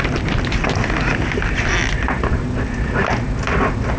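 A dog's clear plastic cone collar bumping and scraping on a hardwood floor as he noses at a treat trapped under its rim. It gives irregular clicks and knocks, with a sharper tick about half a second in and another at the end.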